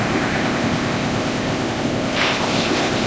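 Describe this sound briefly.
Ocean surf: large waves breaking and white water washing up the beach in a continuous, heavy rush.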